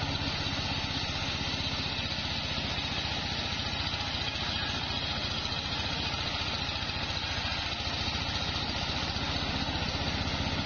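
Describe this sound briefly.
Engine-driven sawmill running steadily while its blade rips lengthwise through a sengon log, the engine's hum under the hiss of the cut.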